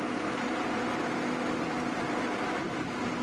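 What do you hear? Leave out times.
S class diesel-electric locomotive S307's EMD V16 two-stroke engine idling.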